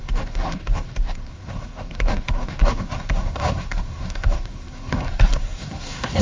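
Pilot B2P gel pen writing a word on paper: faint, quick scratchy strokes of the tip across the sheet.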